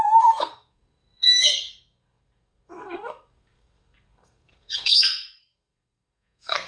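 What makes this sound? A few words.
parrot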